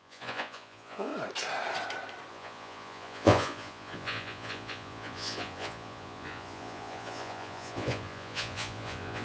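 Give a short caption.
Pneumatic nail gun driving finishing nails into a wooden nesting box.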